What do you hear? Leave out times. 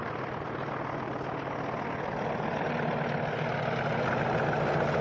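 A British Rail Class 40 diesel locomotive approaching and passing.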